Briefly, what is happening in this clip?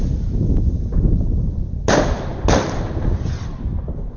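Fireworks and firecrackers going off.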